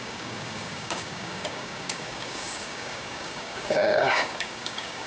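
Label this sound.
tape handling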